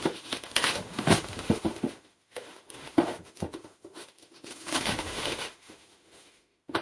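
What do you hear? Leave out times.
Plastic shrink wrap crinkling and tearing as it is peeled off a metal candy tin, thinning to a few small clicks.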